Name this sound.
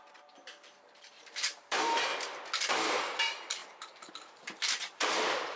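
gunshots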